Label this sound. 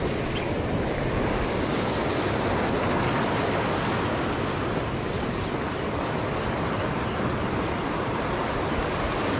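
ocean surf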